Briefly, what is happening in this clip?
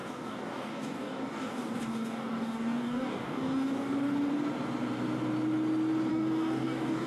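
Diesel engine of a KiHa 40 railcar, heard from the seat directly above it, running under the floor with steady running noise.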